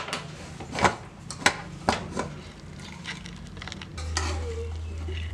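Aluminium pressure cooker lid being opened: a string of sharp metallic clicks and clanks as the lid is turned and lifted off the pot. A steady low hum starts about four seconds in.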